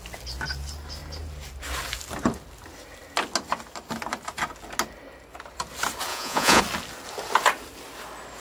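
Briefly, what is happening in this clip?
A folding aluminium picnic table case being unclasped and opened.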